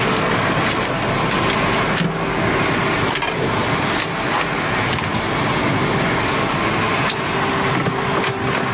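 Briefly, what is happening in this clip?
Road and engine noise heard inside a moving car's cabin, a steady rumble and hiss.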